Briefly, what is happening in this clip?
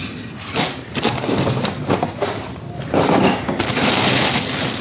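Plastic wrapping film and packing material rustling and crinkling as hands handle them, in irregular bursts, with a few sharp clicks and knocks.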